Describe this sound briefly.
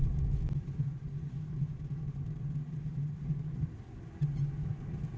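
Car driving on a wet road in the rain, heard from inside the cabin: a steady low rumble of road and engine noise with rain on the car.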